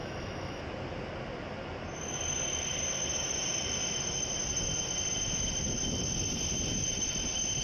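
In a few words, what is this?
train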